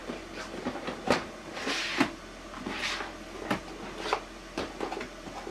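Plastic storage drawers full of wheat bran being pulled out of a plastic drawer tower and slid back in, with a series of irregular knocks and scrapes of plastic on plastic.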